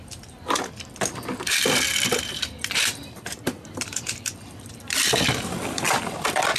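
Beyblade spinning tops and a ripcord launcher clicking and clattering, hard plastic and metal parts knocking together. There is a short rasp about one and a half seconds in, and a denser run of clicks and knocks in the second half.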